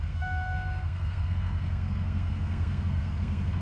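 Ford 6.0 Power Stroke V8 turbo diesel idling with a steady low rumble, heard from inside the cab. A dashboard warning chime sounds once about half a second in.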